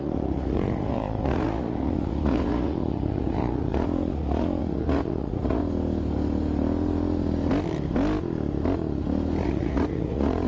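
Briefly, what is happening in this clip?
Yamaha Raptor 700R's single-cylinder four-stroke engine revving up and down as the quad is ridden, with knocks and clatter from the machine over bumps.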